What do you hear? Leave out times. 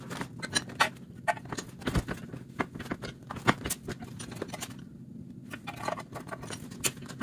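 Irregular metal clinks, clanks and crunches as brass radiator end tanks are crushed and folded in a steel bench vise, with a few sharper, louder clanks among them, over a steady low hum.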